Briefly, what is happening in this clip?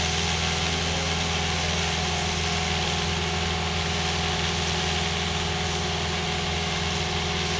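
Heavy diesel engine of a Western Star twin-steer drilling-rig truck running steadily at a fast idle.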